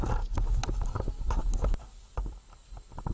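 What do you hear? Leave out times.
A pet bird's beak pecking at a wooden surface: a quick, uneven run of sharp taps.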